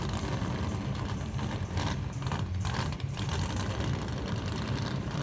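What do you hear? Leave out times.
A drag-prepared Chevrolet Camaro Z28's big 10-litre V8 rumbling at idle with a loud, pulsing low note.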